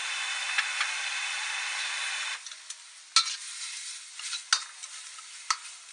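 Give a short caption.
Frog stir-fry with glass noodles sizzling in a wok: a steady hiss with scattered pops.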